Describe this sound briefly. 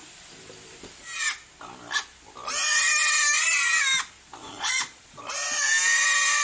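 Freshly castrated piglet squealing as it is handled: a few short squeals.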